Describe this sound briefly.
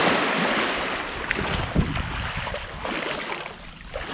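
Sea water splashing and sloshing, with wind buffeting the microphone.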